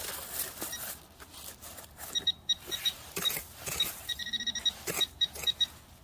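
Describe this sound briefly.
Metal detector giving short high beeps in quick runs while a hand pick scrapes and knocks into dry soil and pine needles, digging out a signal.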